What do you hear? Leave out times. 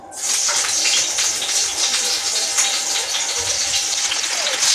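Hot oil in a frying pan sizzling as raw potato pieces for french fries are dropped in by hand.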